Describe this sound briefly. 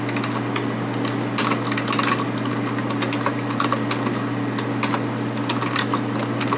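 Computer keyboard being typed on: irregular runs of key clicks with short pauses, over a steady low hum.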